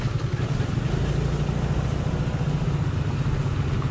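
Honda Activa scooter's single-cylinder engine running steadily under way on a rough dirt track, a low, even rumble with road and tyre noise over it.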